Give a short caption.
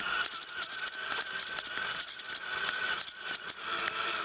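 RC crawler truck's electric motor and geared drivetrain whining steadily while it drives over a rough dirt track, with constant rattling and clicking of the chassis, heard from a camera mounted on the truck. The whine wavers slightly in pitch as the throttle changes.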